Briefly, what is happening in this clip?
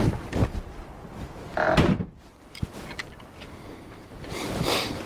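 A few clunks and knocks.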